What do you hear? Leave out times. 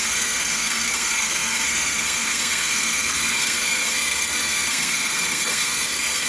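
Stone bead milling machine running, rough stone beads rattling and grinding against its milling plate as water from a hose runs into the bowl.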